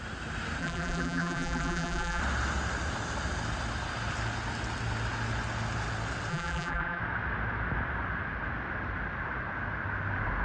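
Large coach bus moving slowly on wet pavement: a steady low engine hum under a broad hiss. The high part of the hiss drops away about seven seconds in.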